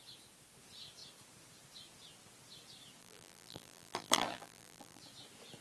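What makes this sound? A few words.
bird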